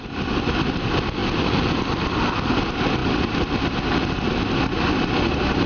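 Steady wind rush and engine noise of a BMW F650ST single-cylinder motorcycle cruising at road speed, picked up by a camera mounted on the bike. It fades in right at the start.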